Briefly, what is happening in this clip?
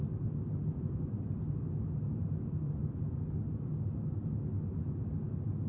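Steady low drone of an Airbus A350-900's Rolls-Royce Trent XWB engines and rushing airflow, heard inside the passenger cabin as the jet reaches cruise.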